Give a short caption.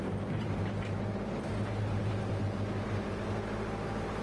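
A 1955 Bucyrus-Erie 15B cable shovel running steadily under load as it digs and swings.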